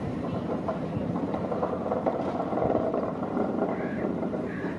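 A steady engine drone, like a motor idling, with indistinct voices in the background.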